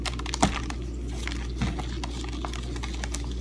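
Shredded kunafa (kataifi) pastry strands being pulled apart by gloved hands, giving an irregular run of soft crackling clicks and rustles.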